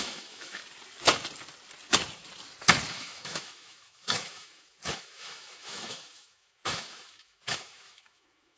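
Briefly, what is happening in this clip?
A machete slashing through grass, ferns and brushy undergrowth.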